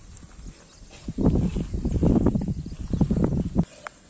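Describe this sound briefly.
A herd of goats milling on a dirt yard: scattered hoof and shuffling sounds and a few short, faint bleats.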